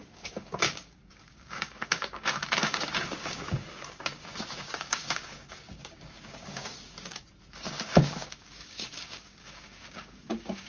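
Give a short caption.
A cardboard shipping box being opened and its bubble-wrap packing handled by hand.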